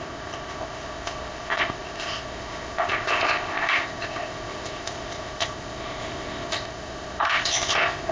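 Small hard clicks and taps of resin figure parts being pulled apart, handled and set down on a cutting mat. The sounds come in scattered clusters, the loudest group near the end.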